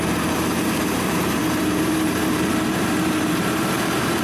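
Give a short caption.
Engine of a small tracked rice-straw baler running steadily under load as the machine crawls through a flooded, muddy paddy.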